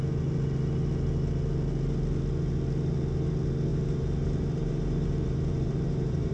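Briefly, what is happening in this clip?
Helicopter in steady flight, heard from inside the cabin: a loud, even drone that holds without change.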